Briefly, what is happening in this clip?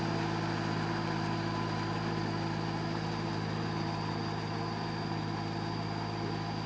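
Kubota L3408 diesel tractor on cage wheels running steadily under load while dragging a levelling board through a flooded rice paddy.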